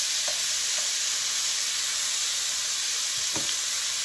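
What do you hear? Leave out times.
Beef strips sizzling steadily as they sear in a hot electric skillet, with a few faint clicks as the strips are moved about by hand.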